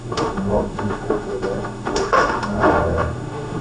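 Rod hockey game in play: metal control rods sliding and spinning, with rattling clicks and clacks from the players and puck. A sharp clack a little over two seconds in is the loudest.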